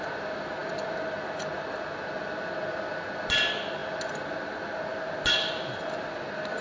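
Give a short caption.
Hand hammer striking a steel workpiece held in tongs on an anvil while forging a chisel, with sharp ringing metallic blows. A couple of separate blows come first.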